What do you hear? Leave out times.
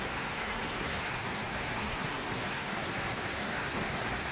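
Steady rush of a large waterfall and the white-water rapids below it, water churning over boulders, unbroken and even in loudness throughout.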